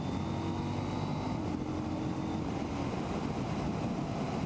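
KTM 790 Duke's parallel-twin engine running steadily at road speed, with wind rushing over the microphone.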